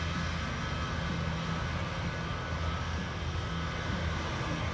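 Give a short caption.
C-17 Globemaster III's four Pratt & Whitney F117 turbofan engines running on the ground as the transport rolls along the runway: a steady jet rumble with a constant high whine over it.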